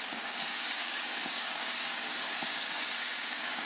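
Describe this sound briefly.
Vibratory bowl feeders of an automatic hardware packing machine running together: a steady electric buzz with the rattle of metal pins and screws travelling round the bowls.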